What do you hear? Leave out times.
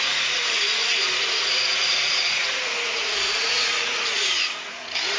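Electric angle grinder running against the steel tube legs of a propane-tank fire pit, a steady high whine over a grinding hiss.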